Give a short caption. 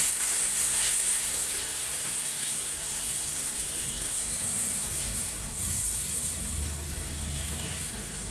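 Bamboo shoots sizzling in an iron kadai just after a splash of water, with a wooden spatula knocking and stirring in the pan.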